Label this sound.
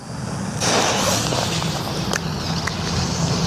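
firecracker fuse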